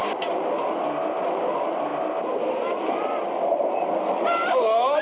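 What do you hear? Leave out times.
A car driving on a dirt road, a steady rush of engine and tyre noise.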